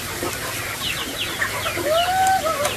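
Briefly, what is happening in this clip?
A flock of chickens clucking and chirping as they crowd in to feed.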